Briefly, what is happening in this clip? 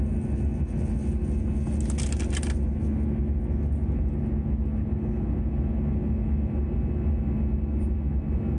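Cabin noise of an Airbus A320 climbing after takeoff, heard from a window seat beside the engine: a loud, steady engine drone over a low rumble with a held hum.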